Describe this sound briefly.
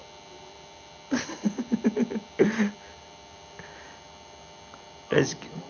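Short bursts of vocal grumbling from a Lhasa Apso.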